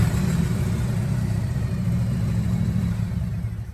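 Harley-Davidson V-twin engine held at high revs during a burnout, spinning the rear tyre. The steady engine note fades and then drops away sharply near the end.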